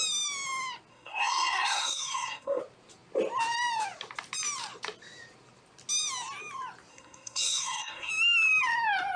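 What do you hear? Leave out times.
Young kitten crying over and over in distress.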